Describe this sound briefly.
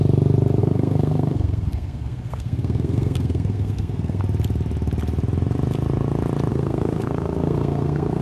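A motor vehicle passing, over a steady low rumble.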